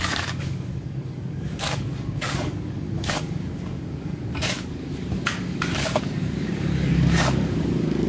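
Mortar being mixed by hand with a metal tool: short, sharp scraping strokes through the wet mix at uneven intervals, roughly one a second, over a low steady hum.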